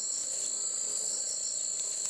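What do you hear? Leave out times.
Insects trilling in a continuous high-pitched drone.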